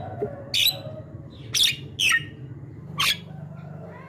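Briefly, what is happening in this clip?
Javan myna calling.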